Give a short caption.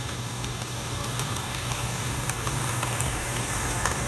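N-gauge model train running across a plastic truss bridge: a faint running hiss and low motor hum.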